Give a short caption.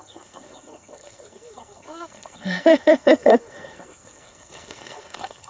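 A flock of chickens clucking softly while foraging.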